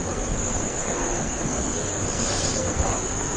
ESSE SOM FOI CAPTADO PARA ATIVIDADE DA DISCIPLINA DE SONORIZACAO, SOLICITADA PELA DOCENTE MARINA MAPURUNGA. EU CAPTEI O SOM DA RUA DA MINHA CASA.